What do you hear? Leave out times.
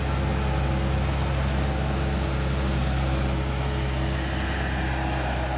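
Bobcat 873 skid-steer loader's diesel engine running steadily as the machine drives.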